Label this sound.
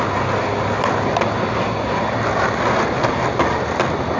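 skateboard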